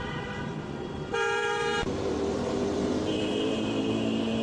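A vehicle horn blasts once for under a second, about one and a half seconds in, over steady engine and road-traffic noise. A thin, high, steady tone comes in about two-thirds of the way through.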